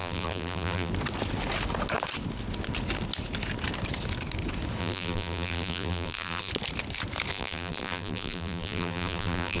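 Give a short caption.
Small twig fire crackling, with irregular sharp cracks and rustling as dry sticks are handled and fed to it.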